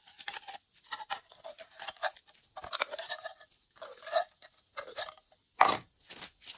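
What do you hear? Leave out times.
Glossy slime being squeezed and kneaded by hand: sticky, wet crackling and popping that comes in clusters.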